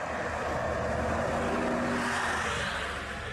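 A bus driving past close by: engine and tyre noise swelling to a peak about one and a half to two and a half seconds in, then easing off.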